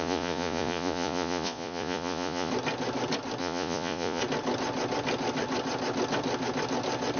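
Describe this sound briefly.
Brother NV2600 embroidery machine stitching out a design: a fast, steady chatter of needle strokes.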